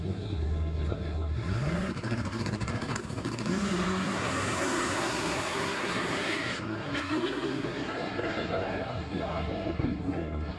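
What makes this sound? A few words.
race car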